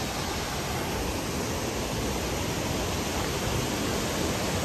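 Rushing river water running over rocks: a steady, even rush with no breaks.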